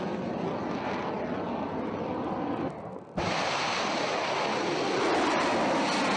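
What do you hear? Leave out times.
A missile's rocket motor firing as it is launched from a warship, a loud rushing noise that starts suddenly and sweeps down in pitch as the missile climbs away.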